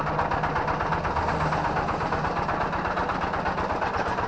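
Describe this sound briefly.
Kubota single-cylinder diesel engine of a two-wheel hand tractor running under way, with a very rough sound.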